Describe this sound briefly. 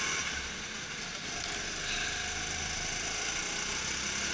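Go-kart engine running hard under racing throttle, heard from the driver's seat, with other karts' engines around it, echoing in an indoor track hall.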